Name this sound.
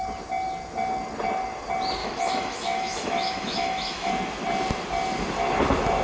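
train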